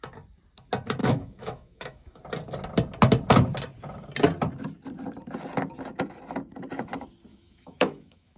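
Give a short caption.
Close-up handling noises of refuelling a tractor's diesel tank by hand.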